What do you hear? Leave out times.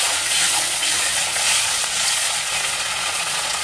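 Greens frying in a hot kadai with a steady sizzling hiss as a wooden spatula stirs them.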